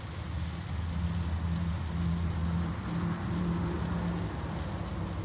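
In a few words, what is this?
grill sizzle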